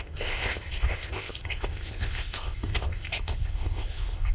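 A person chewing a mouthful of sandwich: many small wet mouth clicks and crackles over a steady low hum.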